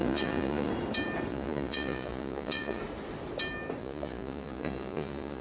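HO scale wig wag crossing signal's bell dinging at a slowing pace and stopping about three and a half seconds in, over the fading rumble of model freight cars rolling past. A few light clicks of wheels over the rail joints follow.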